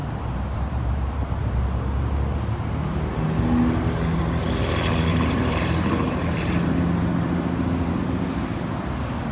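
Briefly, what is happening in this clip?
Motor vehicle engines and traffic: a steady low engine hum.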